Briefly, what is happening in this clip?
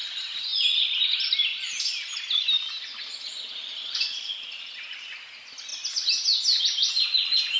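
Songbirds singing in a dense, continuous chorus of many overlapping rapid trills and chirps.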